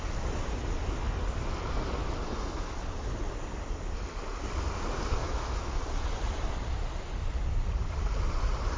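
Small waves breaking and washing up a sandy beach, the wash swelling and fading as each wave runs in, with wind buffeting the microphone as a low rumble underneath.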